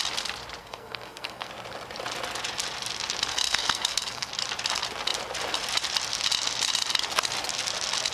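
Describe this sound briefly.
Feed pellets pouring down a PVC pipe and pattering into a wooden trough, a dense rattle like rain.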